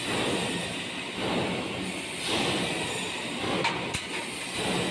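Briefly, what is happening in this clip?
Loud construction-site din.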